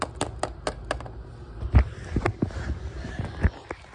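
A small plastic toy dog figurine tapped rapidly along a wood-grain floor to make it run, about eight quick clicks in the first second, followed by a few duller thumps of handling.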